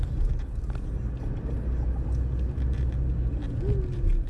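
Car driving slowly, heard from inside the cabin: a steady low rumble of engine and tyres, with a brief short whine about three and a half seconds in.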